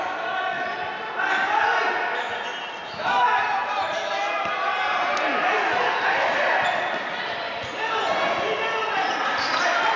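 Basketball being dribbled on a hard indoor court amid the running play of a game, with players, coaches and spectators calling out over one another throughout.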